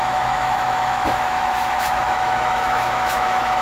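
Steady whirring hiss with a constant mid-pitched tone from the cooling fan of a MakeSkyBlue MPPT solar charge controller running under load.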